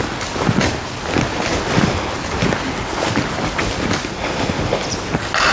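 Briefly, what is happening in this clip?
Footsteps of a horse and a person walking through deep straw bedding: soft, irregular rustling and crunching of the straw.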